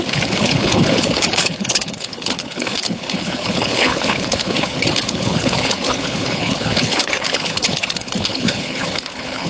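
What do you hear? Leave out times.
Mountain bike rolling over a rough, rocky dirt singletrack: a steady rumble of tyres and rattling bike parts, full of small knocks and clicks.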